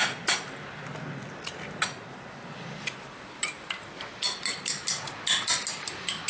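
A few separate sharp taps as eggs are cracked on the rim of a bowl, then, from about three and a half seconds in, a fork beating the eggs, clinking quickly against the bowl about five times a second.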